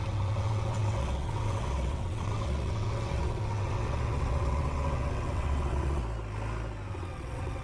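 JCB 3DX backhoe loader's diesel engine running steadily under load as its front loader bucket pushes into soil and roots; the engine note eases somewhat about six and a half seconds in.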